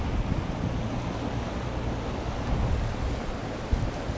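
Steady rushing noise of wind and choppy water from on board a boat, with a low rumble underneath.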